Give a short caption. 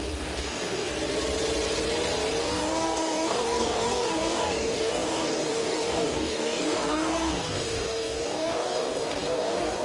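Cross-plane inline-four motorcycle engines.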